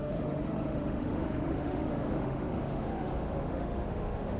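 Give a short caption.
Go-kart engine running hard on track, heard from the driver's seat. Its pitch climbs and drops again several times as the driver accelerates and lifts off for the corners.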